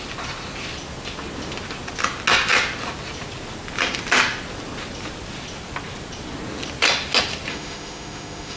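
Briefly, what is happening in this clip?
A sheet of paper handled on a table: short crisp rustles and crackles in clusters as it is folded, creased along the fold and torn into two halves.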